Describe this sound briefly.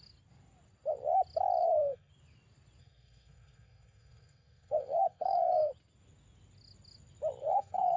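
Spotted dove cooing: repeated phrases of two or three notes, each note falling in pitch.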